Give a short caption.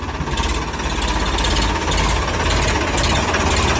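Diesel tractor engines running. First a red Belarus tractor's engine runs steadily as it drives along.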